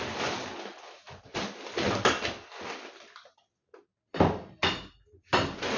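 Plastic shopping bag rustling and crinkling as groceries are pulled out of it, then a brief lull and a few sharp knocks of items being set down on a countertop about four and a half seconds in.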